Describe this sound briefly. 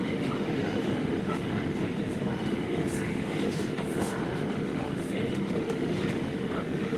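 Cabin noise inside a Boeing 737-800 on descent: a loud, steady roar of CFM56 engines and airflow over the fuselage, with a steady hum running through it.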